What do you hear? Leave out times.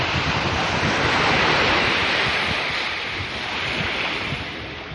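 Steady rushing wind-and-surf noise.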